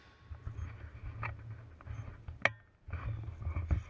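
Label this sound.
shotgun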